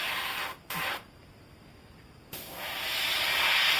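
Airbrush spraying black paint in bursts of hiss as the trigger is worked: one of about a second and a half, a brief one just after, then, after a pause of over a second, a longer burst that grows louder.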